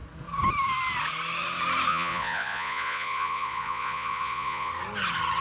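A car's tyres squealing in a long, sustained screech as it drifts, starting about half a second in. The engine runs underneath, its pitch wavering.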